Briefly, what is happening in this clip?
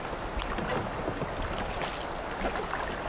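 Swift river current lapping and gurgling against a drifting canoe's hull, with scattered small splashes and drips.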